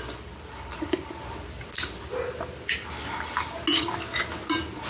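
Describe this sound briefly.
Metal fork and knife clinking and scraping against a plate while spaghetti is twirled and a hamburger patty is cut, in irregular sharp clicks through the whole stretch.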